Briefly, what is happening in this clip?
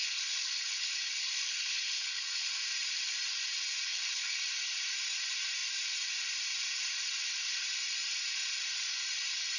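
Steady faint high hiss with no low end and no distinct events: background noise of the sound track, with no tool or forging sounds heard.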